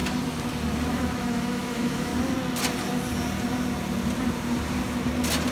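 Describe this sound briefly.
Concrete-pouring machinery running steadily: an engine-driven poker vibrator and the concrete pump give a constant drone with a steady low hum.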